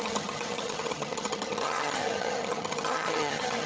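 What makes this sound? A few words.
chainsaw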